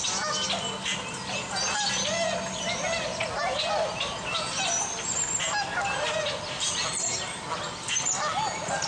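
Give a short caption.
A flock of tundra swans and Canada geese calling continuously, a dense chorus of overlapping honks and whoops, with higher, shorter chirps mixed in.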